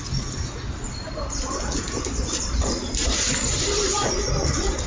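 Outdoor ambience: faint high bird chirps and distant voices over a low rumble, with a brief hiss about three seconds in.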